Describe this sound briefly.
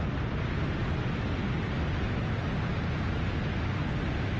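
Tupolev Tu-160 bomber's four turbofan engines at takeoff power, mixed with air rushing past a camera mounted outside on the fuselage: a loud, steady, even rushing noise with no change in level.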